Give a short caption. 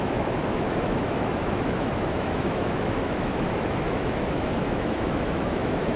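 Sea surf and rain together making a steady, even roar, with no single wave crash or drop standing out.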